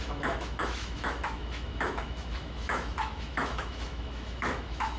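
Table tennis rally: a ping-pong ball clicking off the paddles and the table in quick back-and-forth, about two hits a second, some with a short ring.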